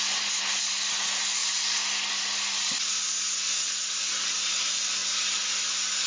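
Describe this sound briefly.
Hot-air plastic welding gun (GEP-2) blowing a steady hiss of hot air from its nozzle while the polyethylene barrel and filler strip are heated and fused. A steady low hum runs underneath.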